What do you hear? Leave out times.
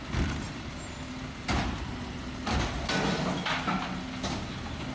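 Side-loader garbage truck idling while its automatic arm lifts and tips recycling wheelie bins, with repeated sharp bangs as bins are shaken out and knocked against the hopper.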